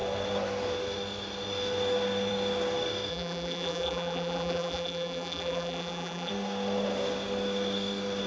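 Stick vacuum cleaner running steadily on a tiled floor: an even motor hum with a high whine.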